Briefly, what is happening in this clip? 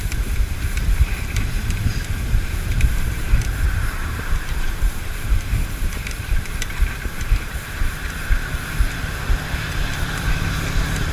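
Wind buffeting the microphone with a steady low rumble as a tandem bicycle rolls along a paved bike path.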